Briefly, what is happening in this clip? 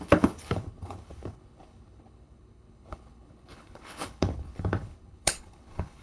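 Unboxing sounds.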